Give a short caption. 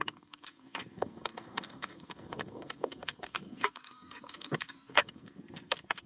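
Sped-up hand digging.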